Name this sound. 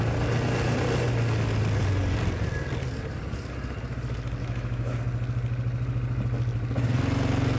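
vehicle engine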